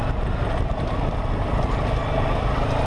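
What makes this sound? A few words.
motorcycle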